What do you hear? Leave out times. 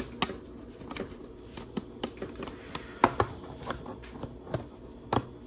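Small plastic LEGO pieces clicking and rattling as they are handled and fitted together.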